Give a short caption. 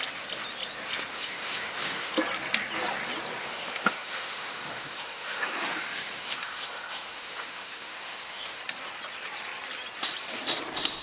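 Outdoor ambience of young elephants digging in sand: scattered soft clicks and rustles, with faint bird calls.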